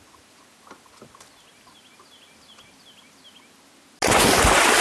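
A few faint clicks and a short run of faint bird chirps, then about four seconds in a sudden loud rushing noise that starts abruptly and slowly dies away.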